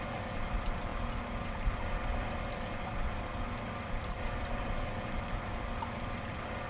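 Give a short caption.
Small DC electric motor running steadily with a whine of several steady tones, turning a belt-driven miniature water pump.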